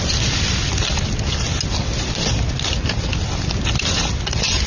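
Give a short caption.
Wild bitter lettuce being cut with a knife and pulled by hand from stony ground: leaves rustling, stems tearing and small clicks of stones.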